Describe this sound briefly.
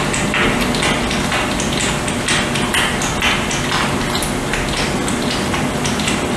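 Munchkin kitten lapping goat milk from a glass dish.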